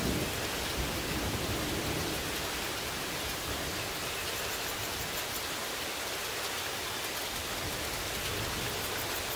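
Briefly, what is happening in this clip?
Steady rain with thunder.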